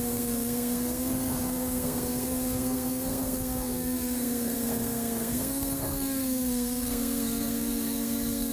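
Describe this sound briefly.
Multirotor drone's electric motors and propellers humming at a steady pitch from on board, the pitch rising briefly a few times as it manoeuvres, with wind buffeting the microphone in places.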